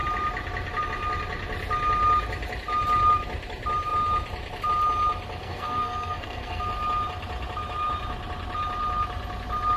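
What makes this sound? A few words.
backup alarm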